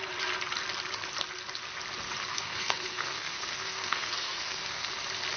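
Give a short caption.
Chicken chapli kabab frying in hot oil in a fry pan.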